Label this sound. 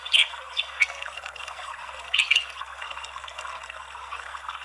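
thrush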